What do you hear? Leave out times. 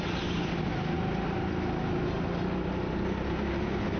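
Indoor go-kart engine running steadily under throttle, heard from the driver's seat, its pitch rising and falling a little through the corners. Several brief hisses come over it along the way.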